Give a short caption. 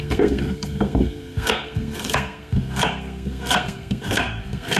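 Kitchen knife chopping peeled carrots on a wooden cutting board.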